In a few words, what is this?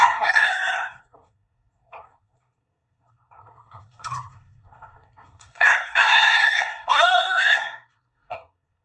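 rooster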